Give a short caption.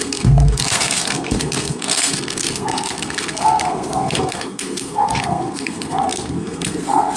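Plastic 3x3 Rubik's cube being turned by hand, layer after layer: a fast, irregular run of clicks and clacks.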